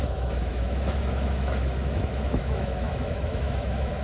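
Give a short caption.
Bulldozer's diesel engine running steadily under load.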